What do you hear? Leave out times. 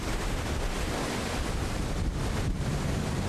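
Glacial meltwater stream rushing over rocks below the glacier, a steady loud rush of water, with wind buffeting the microphone.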